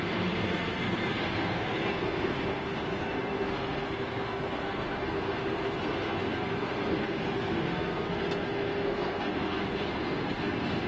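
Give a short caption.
Long-distance passenger train coaches rolling steadily past the platform, their wheels clacking over the rail joints.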